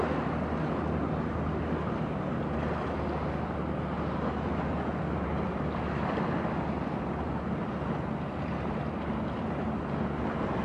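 A passing general cargo ship's engine giving a steady low drone, under a constant wash of wind and water noise.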